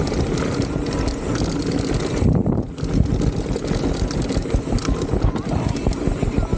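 Salsa Cassidy mountain bike descending a rough trail at speed: wind rushing over the camera microphone, with tyres and frame clattering over the ground and a brief lull about two and a half seconds in.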